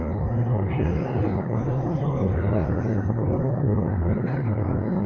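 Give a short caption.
Steady rumbling noise of a moving escalator and the metro station hall around it, with a thin high steady whine.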